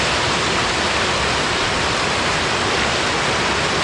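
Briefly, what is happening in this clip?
Fast-flowing river rushing over flat rock slabs and low ledges in small falls and rapids, a steady, unbroken rush of white water.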